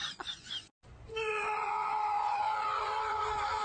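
A loud, long, high-pitched cry held on one steady note for about three seconds, dipping in pitch just as it stops. It starts about one and a half seconds in, after a few short sounds and a brief drop to silence.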